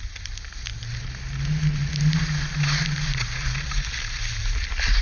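Skis sliding and scraping on snow with wind rumbling on a GoPro's microphone, with scattered clicks and a low hum in the middle; the scraping hiss grows louder near the end.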